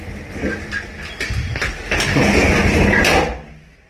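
Elevator door sliding along its track, with a few light clicks in the first second and a half. The rumble grows louder and stops suddenly about three and a half seconds in.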